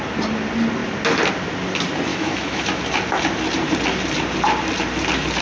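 Chocolate cake batter being stirred in a plastic mixing bowl: a sharp knock about a second in, then light scraping ticks, over a faint steady hum.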